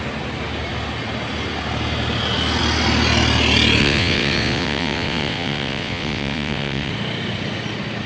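Street traffic noise, with a motor vehicle passing close by: it grows louder to a peak about three and a half seconds in, then fades back into the steady background hum.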